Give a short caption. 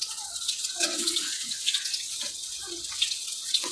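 Moong dal bhalle deep-frying in hot oil.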